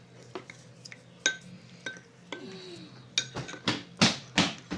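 Bowls and utensils clinking and knocking on a table while slime is worked in a bowl: scattered light clinks, then a quicker run of louder knocks in the last second and a half.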